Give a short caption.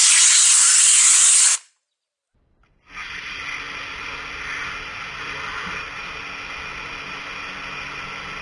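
High-pressure washer jet blasting an aluminium Coca-Cola can.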